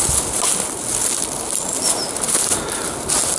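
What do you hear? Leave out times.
Alpaca wool poncho rustling and flapping as it is held up and shaken out by hand, with a few sharp clicks.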